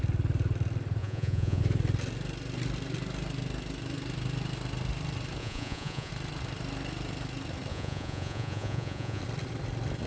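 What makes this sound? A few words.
motorcycle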